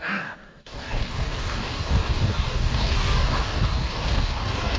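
Wind buffeting the action camera's microphone, mixed with mountain-bike tyres rolling over a wet trail. It starts suddenly about a second in as the bike picks up speed and stays loud.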